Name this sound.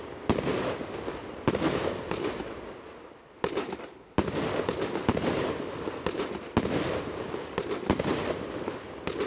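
firework cake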